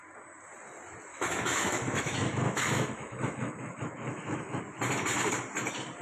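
Collar-type vertical form-fill-seal packing machine running, filling and sealing 1 kg washing-powder pouches, with a dense mechanical clatter that gets much louder about a second in.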